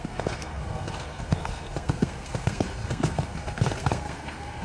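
Hoofbeats of a horse cantering on a sand arena in an uneven run of dull strikes, the loudest as it reaches and takes a jump about four seconds in.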